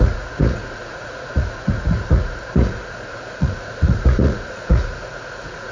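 Irregular dull knocks and thuds from a lidded pot boiling on the stove, coming in uneven clusters, over a faint steady hum.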